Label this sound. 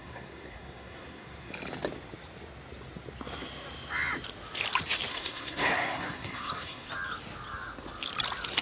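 frying oil, water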